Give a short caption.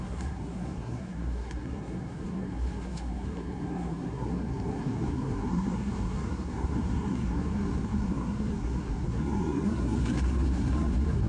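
Boeing 737 turbofan engines heard from inside the cabin: a steady low rumble.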